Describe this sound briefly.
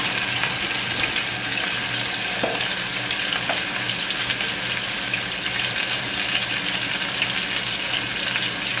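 Steaks searing in a hot frying pan, a steady sizzle.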